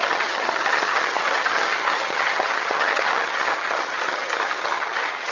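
Congregation applauding: a steady round of many people clapping.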